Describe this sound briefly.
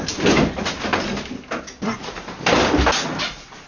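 Wooden boards and panels shifted by hand, scraping and knocking against each other and the floor in irregular bursts.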